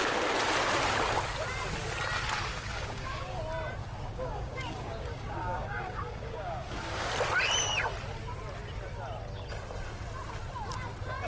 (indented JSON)
{
  "title": "豆腐岬, Su'ao Township - Sound of the waves",
  "date": "2014-07-28 16:31:00",
  "description": "Sound of the waves, At the beach, Tourist, Birdsong sound\nZoom H6 MS+ Rode NT4",
  "latitude": "24.58",
  "longitude": "121.87",
  "altitude": "13",
  "timezone": "Asia/Taipei"
}